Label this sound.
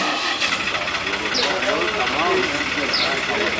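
engine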